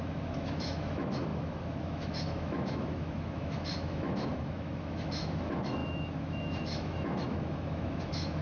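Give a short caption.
Bruce SGH-1815 hydraulic impact hammer driving an 800 mm concrete PHC pile.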